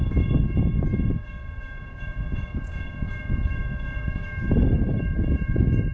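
Railroad crossing warning bell ringing with quick, evenly repeated strikes as the crossing activates and the gate arms come down. Under it is a low rumbling noise that swells at the start and again about four and a half seconds in.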